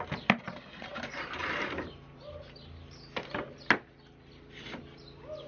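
Wooden pallets knocked and shifted into place as one pallet is set on top of another: a few sharp wooden knocks, the loudest about three and a half seconds in, and a short scraping rush of wood on wood around one and a half seconds in. Small birds chirp in the background.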